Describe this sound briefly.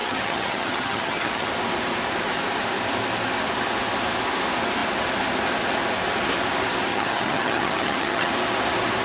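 Ornamental fountain splashing steadily as its water jet and tiered pools pour, a loud, even rush of water.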